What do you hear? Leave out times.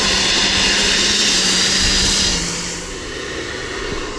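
Electric ducted fan of a Bommerang RC Mini Viper jet running on the ground with a steady rushing whine.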